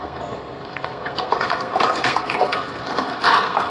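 Wheeled suitcase rattling over stone paving in irregular clicks and clatter, over a background of light city traffic.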